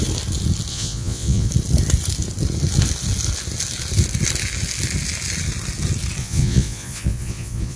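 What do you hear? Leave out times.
Chicken sizzling on a spit over a birch-log bonfire's embers, with the fire crackling and popping.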